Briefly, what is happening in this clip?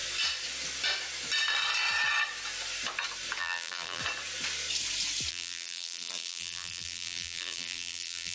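Food sizzling as it fries in a pan.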